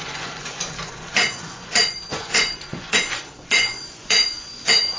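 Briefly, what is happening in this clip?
Hammer blows on steel at an anvil.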